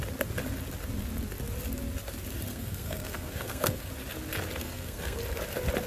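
Hail pattering and ticking steadily, with a few sharper clicks, over a low rumble.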